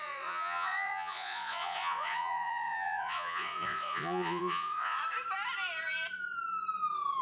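A siren-like wail sweeping up and down in pitch several times, then a long slow fall near the end.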